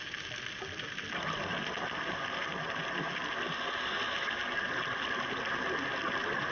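Underwater sea ambience heard by a camera on a rocky reef: a steady hiss peppered with faint crackling clicks. About a second in, a lower churning of water movement joins it.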